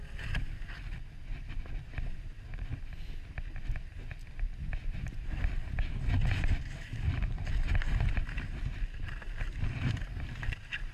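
Skis sliding and scraping over snow on a downhill run, with wind rumbling on the camera microphone. The noise swells and fades unevenly as the skier turns.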